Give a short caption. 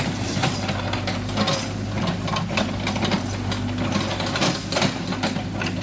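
Tracked hydraulic excavator's diesel engine running steadily while it digs.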